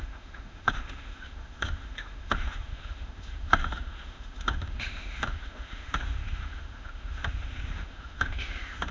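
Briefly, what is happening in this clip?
Kayak paddling.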